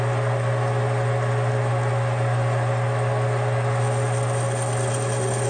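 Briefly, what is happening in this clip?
Metal lathe coming up to speed and running with a steady hum while a welded-up hydraulic fitting is faced and chamfered.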